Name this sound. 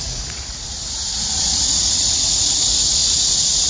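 insects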